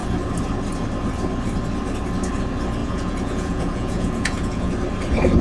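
Room tone: a steady low hum and hiss with a faint steady tone, one light click about four and a half seconds in, and a few soft knocks near the end.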